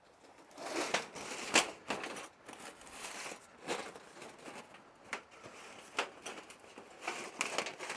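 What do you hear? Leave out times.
Thin rolled titanium stovepipe handled in leather gloves while its tension rings are worked down it.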